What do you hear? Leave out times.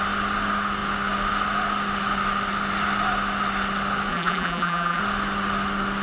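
Jet ski engine running at a steady cruising speed over a constant rush of water.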